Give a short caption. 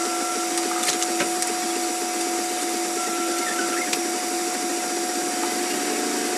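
3D printer running, its stepper motors whining in steady tones.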